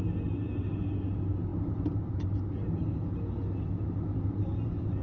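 Steady low rumble of a car driving, engine and road noise heard inside the cabin. A few light clicks come about one and a half seconds in and again near the end.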